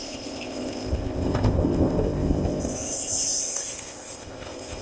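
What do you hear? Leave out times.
A charter fishing boat's engine running steadily, with water rushing and splashing along the hull.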